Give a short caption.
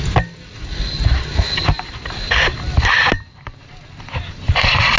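Pit bike riding: a steady rush of wind and small-engine noise, broken by abrupt cuts into shorter bursts of louder engine noise.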